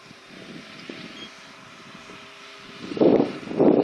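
Model airplane's motor and propeller flying high overhead: a faint, steady drone with thin held tones. Two loud short bursts break in near the end.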